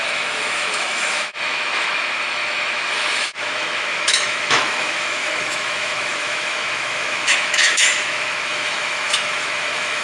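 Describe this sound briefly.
Metal clinks and knocks from clamp plates and brackets being fitted onto a sprayer's wheel mount, over a steady machine hum. The sound breaks off for a moment at each of several edits.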